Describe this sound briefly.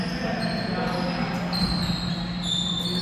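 Sounds of an indoor basketball game in a large gym: shoes squeaking on the court, a ball bouncing and players' voices, over a steady low hum.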